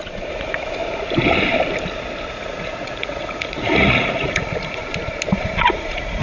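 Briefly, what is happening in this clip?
Muffled underwater sound picked up by a camera underwater: water swishing, low thumps and scattered sharp clicks.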